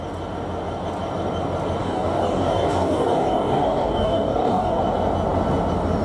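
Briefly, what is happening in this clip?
A GBRf Class 66 diesel locomotive passes close by hauling a container freight train.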